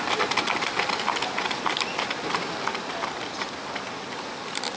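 Scattered clapping from spectators, thinning out after about three seconds, over faint crowd noise in an athletics stadium.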